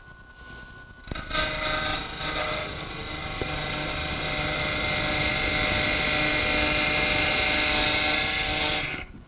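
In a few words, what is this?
wood lathe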